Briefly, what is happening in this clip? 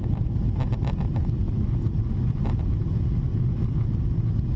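Steady cabin roar inside a Boeing 777-300ER climbing at climb thrust, a deep rush of airflow and GE90-115B engine noise. A faint steady whine sits in the background through much of it.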